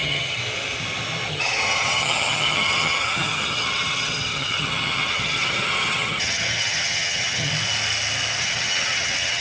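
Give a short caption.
Whine of small electric motors and gearboxes on radio-controlled model trucks and a model tractor working. It runs steadily.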